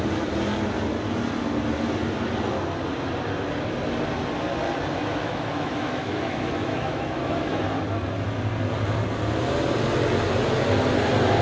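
A field of dirt late model race cars running laps on a dirt oval, their V8 engines at racing speed. The engine noise swells about nine and a half seconds in as a pack comes through the nearby turn.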